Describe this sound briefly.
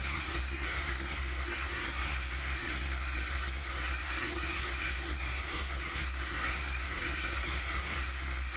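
Light aircraft in level flight: a steady, loud drone of engine and rushing air that does not change.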